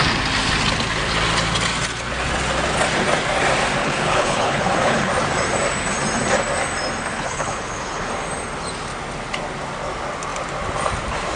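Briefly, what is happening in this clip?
Delivery truck engine running close by.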